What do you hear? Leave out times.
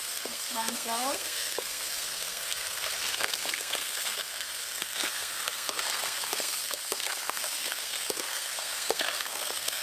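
Curry paste frying in a metal wok over a wood fire, a metal spoon scraping and clicking against the pan.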